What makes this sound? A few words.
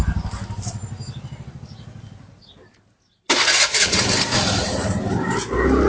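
motorcycle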